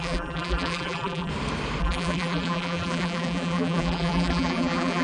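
Road traffic noise, a steady rush of passing vehicles that grows steadily louder.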